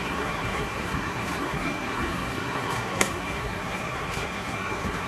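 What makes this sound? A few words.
simmering pot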